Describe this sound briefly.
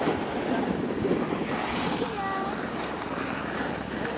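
Hiss and scrape of sliding over packed snow on a groomed slope, swelling and easing with the turns, with wind buffeting the microphone.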